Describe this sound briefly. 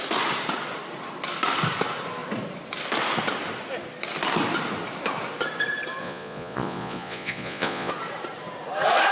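Badminton rally.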